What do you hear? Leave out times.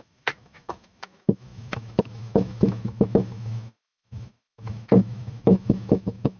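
Writing strokes.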